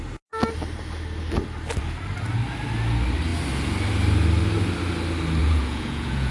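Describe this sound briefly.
A Class 142 Pacer diesel multiple unit's underfloor diesel engines pulling away from a station.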